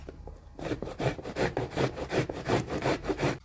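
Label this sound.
vegetable scraping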